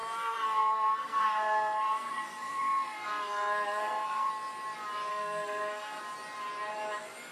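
Handheld rotary tool running a burnishing bit against the edge of a leather card holder to burnish it with gum tragacanth. The motor's high whine wavers in pitch as the bit is pressed to the leather and eased off, and it drops away near the end.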